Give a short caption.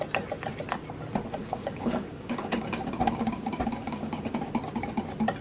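Wire whisk beating warm ganache in a glass bowl.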